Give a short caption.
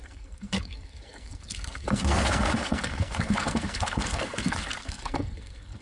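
Water trickling steadily from a pipe into a fish tank.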